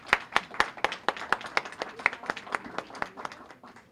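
Applause from a small audience, the individual hand claps distinct, tapering off near the end.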